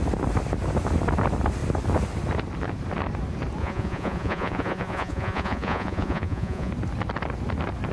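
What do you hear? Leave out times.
Wind buffeting a phone's microphone on the open deck of a tour boat underway, over a steady low rumble of the boat and the water.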